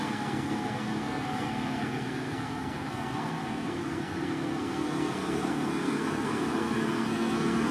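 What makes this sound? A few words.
vehicle engine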